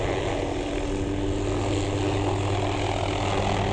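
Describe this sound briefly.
Small helicopter running.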